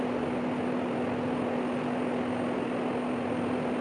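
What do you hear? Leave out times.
Steady hum and airy noise of a running motor-driven fan or similar appliance, with one constant low tone.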